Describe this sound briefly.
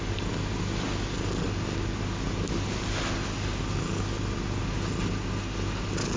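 Black-and-white domestic cat purring steadily while kneading a fleece blanket.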